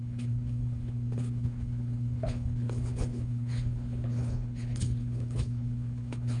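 Cocker spaniel puppy scrabbling and pouncing on carpet, faint scattered scuffs and ticks, over a steady low hum.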